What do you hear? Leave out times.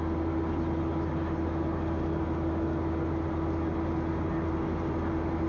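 Boeing 737-700's CFM56-7B turbofan engines during the climb, heard inside the cabin from a window seat over the wing: a steady, even drone with a constant hum running through it.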